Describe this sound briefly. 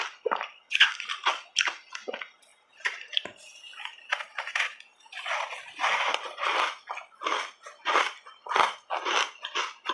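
Close-up chewing and biting into a soft-ice buckwheat cupcake thickly coated in matcha powder.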